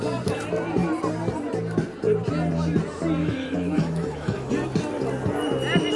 Walhain, Belgique - Local festivity
A local festivity in Perbais. This a cuistax race. This small village is very active in all kind of feasts.